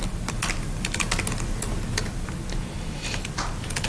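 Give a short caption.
Typing on a laptop keyboard.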